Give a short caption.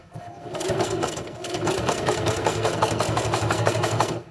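Singer Heavy Duty 4432 sewing machine stitching through leather at speed.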